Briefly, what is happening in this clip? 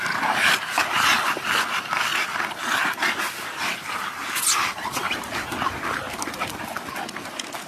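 Several bully-breed dogs panting together, with many short clicks and rustles as they move about.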